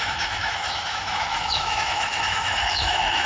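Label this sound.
model locomotive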